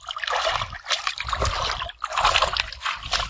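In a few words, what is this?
water splashing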